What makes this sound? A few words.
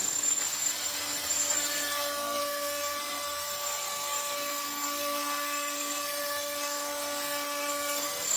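router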